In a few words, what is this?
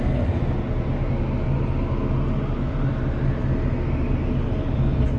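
CNC mill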